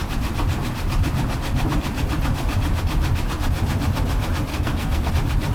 This is the sound of the waterwheel that used to power the mill. I am not sure if the National Woollen Museum was always a working wool factory, but many factories in the UK which would have historically produced wool would have taken some power from the rivers, and so this sound is an industrial sound, inexorably connected with historic textile production.